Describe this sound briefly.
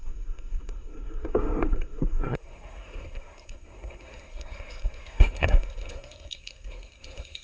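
Water sloshing and splashing around a camera at the waterline, in irregular bursts.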